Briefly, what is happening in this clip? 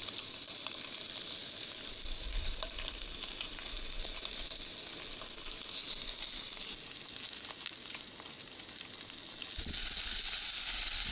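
Northern pike fillets sizzling steadily in a small camping frying pan over a camp stove.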